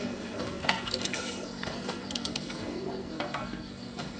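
Hand-worked silk-processing equipment clicking and clacking at irregular intervals, over a steady low hum.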